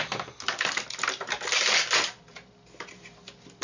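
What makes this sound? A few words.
plastic packaging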